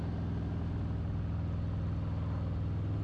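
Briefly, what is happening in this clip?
Harley-Davidson Street Bob 114's Milwaukee-Eight 114 V-twin running steadily on a ride, the exhaust loud and constant.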